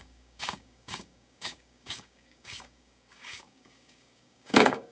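Packaging of a sealed case of trading cards being handled and opened: a run of short scraping, crinkling sounds about two a second, with one louder one near the end.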